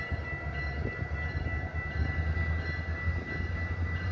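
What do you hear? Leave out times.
Level-crossing warning bell ringing steadily while a GO Transit MP40PH-3C diesel locomotive approaches.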